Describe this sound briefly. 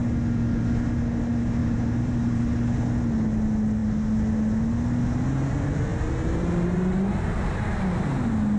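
Electric 2212 1400KV brushless motor spinning an 8x6 APC propeller, heard from on board the S800 in flight as a steady motor hum over wind rush.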